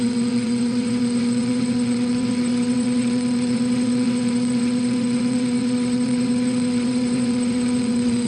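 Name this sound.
drone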